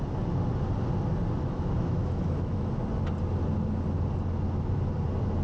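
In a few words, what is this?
aircraft engine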